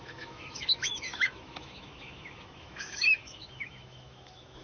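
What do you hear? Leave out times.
Several birds calling and chirping. Scattered short, harsh calls come first.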